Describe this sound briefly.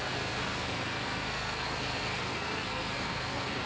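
Fire truck's heavy diesel engine running steadily: a loud, even low drone with a constant hiss over it.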